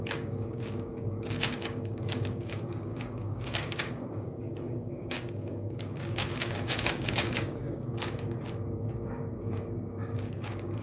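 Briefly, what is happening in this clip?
3x3 Rubik's cube being turned by hand: irregular clicking and clacking of its plastic layers as they rotate, with a quick flurry of turns late on, over a steady low hum.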